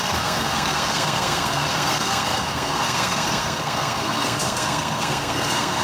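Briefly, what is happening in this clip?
Motorised target carrier of an indoor range running steadily as it reels the paper target back down the lane.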